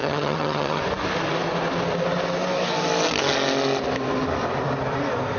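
Racing GT car passing at speed, its engine note swelling to its loudest about three seconds in and dropping in pitch as it goes by. Other race car engines run underneath.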